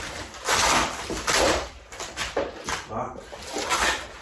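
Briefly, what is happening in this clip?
Car-wrap vinyl film being lifted, stretched and pressed by hand onto a car body: irregular crackling and rustling bursts of plastic film, some sharp, at uneven intervals.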